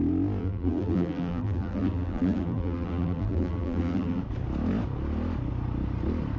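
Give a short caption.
Honda CRF450 single-cylinder four-stroke dirt bike engine under load on a trail ride, revving up and falling back repeatedly as the rider works the throttle through the gears.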